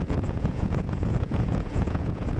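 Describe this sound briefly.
Loud, steady wind rush on the microphone of a BMW F 850 GS motorcycle riding at road speed, with the bike's engine and road noise underneath.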